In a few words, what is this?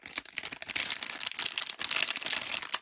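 plastic bag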